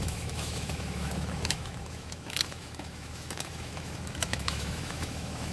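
Off-road SUV engine running steadily at low revs, with scattered sharp cracks and clicks over it.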